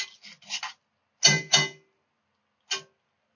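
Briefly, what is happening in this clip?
Cooking utensil knocking, scraping and clinking against a pot of braised beef.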